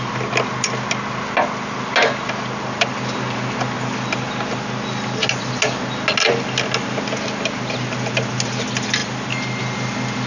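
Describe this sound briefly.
Scattered sharp metallic clicks and taps of a socket extension and tools on bolts in a car's engine bay.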